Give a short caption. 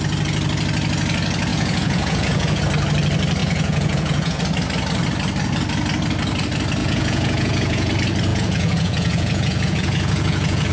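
Harley-Davidson V-twin motorcycle engine idling steadily shortly after a cold start.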